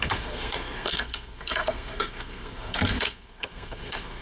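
RCBS Green Machine progressive reloading press being cycled by its lever: a string of light metallic clicks and clacks as the transfer bar shifts empty .40 S&W brass cases along the transfer rails, with a louder clack about three seconds in.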